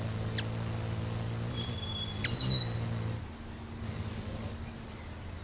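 Hummingbird hovering at a feeder: a steady low hum of beating wings for about three and a half seconds, then fading, with a few brief high chirps and a couple of sharp clicks.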